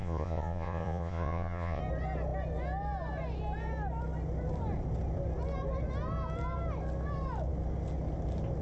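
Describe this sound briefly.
A motor running steadily close by.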